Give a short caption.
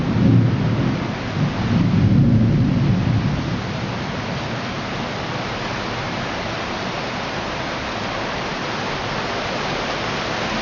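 Heavy thunderstorm rain pouring steadily.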